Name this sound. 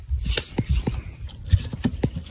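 liquid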